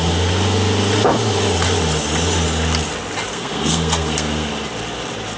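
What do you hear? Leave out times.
A wrecked sedan being tipped over onto its side.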